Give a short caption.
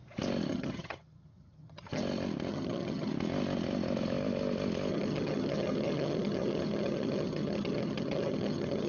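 Husqvarna 142 chainsaw's two-stroke engine.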